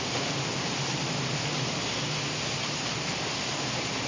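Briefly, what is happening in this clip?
Steady rushing noise, even and unbroken, with no distinct events.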